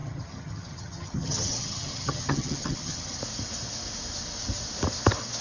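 Tap water running into the emptied beef broth container, a steady hiss that starts about a second in, with a few light knocks and clunks of the container being handled. A steady low hum sits underneath.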